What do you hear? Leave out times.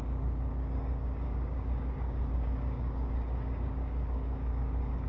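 Boat engine running steadily, a loud, even low rumble with a faint hum of steady tones, heard from aboard the boat.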